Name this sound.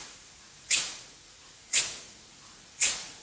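ticking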